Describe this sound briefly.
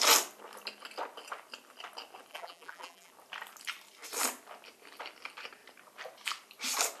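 Jjapagetti black-bean noodles being slurped and chewed.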